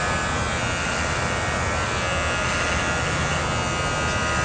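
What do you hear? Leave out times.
Electric hair clippers running steadily with an even buzz, touching up a freshly shaved scalp.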